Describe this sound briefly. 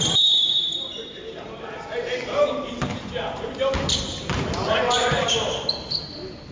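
Indoor basketball game sounds in a large gym: voices calling out across the court, with a basketball bouncing on the hardwood floor.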